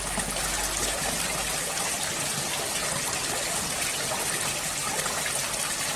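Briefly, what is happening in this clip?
Running water: a steady, even rush with no breaks or pauses.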